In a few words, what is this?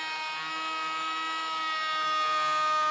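router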